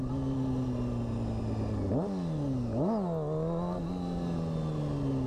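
Honda CBR sport bike's engine pulling along at road speed. Its pitch eases up and holds, then twice in quick succession, about two seconds in, it dips and surges sharply before settling back to a steady cruise.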